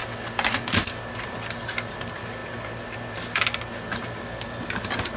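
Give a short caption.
Irregular sharp plastic clicks and taps, with a few short scrapes, as a Lenovo ThinkPad E490's keyboard and palmrest assembly is handled, turned over and worked at along the keyboard edge.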